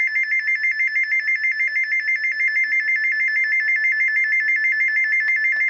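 NOAA weather radio sounding its alert-test alarm. It is a high-pitched two-tone warble that flips rapidly between two close pitches, about seven times a second, held at a steady loudness.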